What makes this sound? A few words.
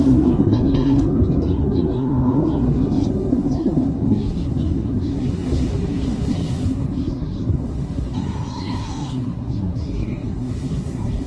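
cat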